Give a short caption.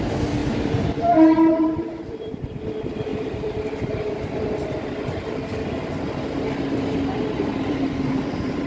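Mumbai suburban electric local train running past, with steady wheel and running noise on the track.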